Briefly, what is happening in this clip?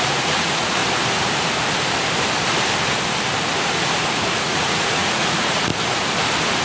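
Steady rushing roar of a high-volume waterfall, churning brown meltwater plunging over rocks, with no let-up.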